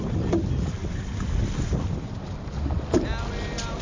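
Wind buffeting the microphone over water rushing and slapping along a sailing Hobie catamaran's hulls, a steady low noise.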